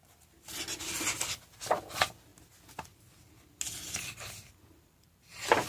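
A coloring book's heavy paper pages rustling and sliding under a hand as a page is turned, faint, in four short bursts, the last about five and a half seconds in.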